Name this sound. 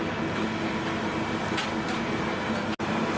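ventilation fan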